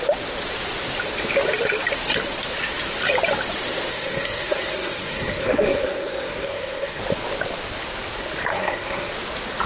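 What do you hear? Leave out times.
Underwater ambience picked up by a camera on a speargun: a steady hiss scattered with faint clicks, and a few louder knocks and gurgles.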